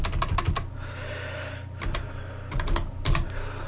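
Computer keyboard typing: a quick run of keystrokes, a pause of about a second, then another few short runs of keystrokes.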